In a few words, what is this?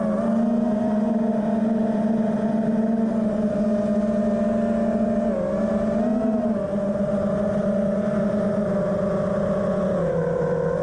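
drone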